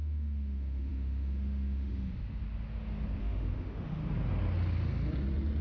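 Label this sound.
car engine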